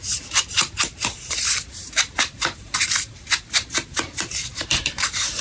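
Ink pad dabbed repeatedly against the edge of paper to ink it: a quick run of faint, soft taps, about three or four a second.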